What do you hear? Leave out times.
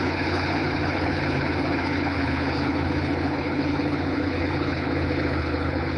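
Caterpillar 143H motor grader's diesel engine running steadily.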